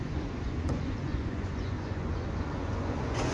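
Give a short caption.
Steady road and engine rumble of a moving vehicle.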